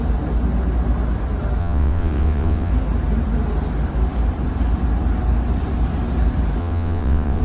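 Steady low rumble of the car ferry's engines and hull, heard inside the passenger deck.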